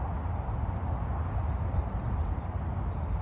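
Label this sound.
outdoor ambience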